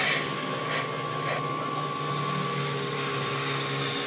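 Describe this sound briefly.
Gravity-feed spray gun spraying black toner: a steady hiss of air and paint mist over the constant hum of the air machine that feeds it.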